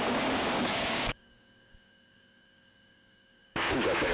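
Aircraft intercom/radio audio feed in flight: a loud rushing hiss of open-mic noise cuts out about a second in. It leaves a faint, steady electrical whine, and the hiss switches back on abruptly near the end.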